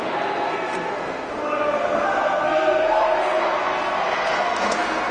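Voices of onlookers shouting in a large echoing sports hall during a judo bout, the calls swelling and holding from about one and a half seconds in.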